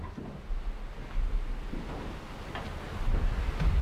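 Low, wind-like rumbling noise on the microphone, swelling about a second in and again near the end.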